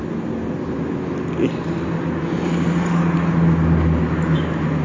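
A vehicle engine's low steady drone that starts about two seconds in, swells and then holds.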